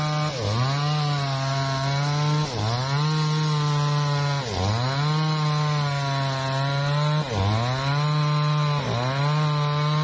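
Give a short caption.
Two-stroke chainsaw cutting through a teak log at high revs.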